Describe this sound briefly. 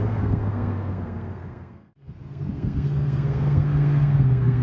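Steady low engine rumble with several hum tones that slowly shift in pitch.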